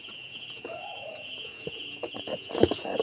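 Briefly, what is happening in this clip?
Crickets chirping in a steady, evenly pulsing chorus, with scattered clicks and knocks over it.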